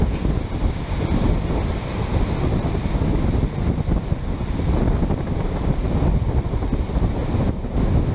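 Gusty wind from an approaching thunderstorm rushing and buffeting the microphone, a loud continuous rumble that swells and eases.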